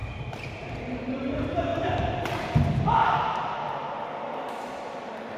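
A badminton rally with sharp racket strikes on the shuttlecock and thudding footwork on the court. The loudest strike comes a little under two and a half seconds in, with raised voices shouting around it as the rally ends.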